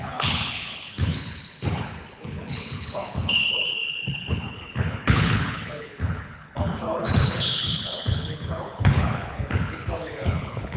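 Sneakers squeaking on a hardwood gym floor, several short squeaks, among repeated thuds of feet and ball on the court, with people talking.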